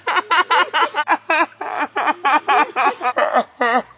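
A girl's voice in a fast, unbroken run of short pitched syllables with wavering pitch, about four or five a second.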